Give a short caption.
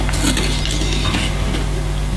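A few faint soft taps and scrapes of an acrylic nail brush pressing wet acrylic beads into petals on a foil sheet, over a steady low electrical hum.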